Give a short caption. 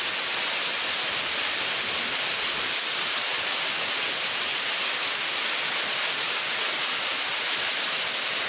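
A loud, steady hiss with no breaks or changes in level.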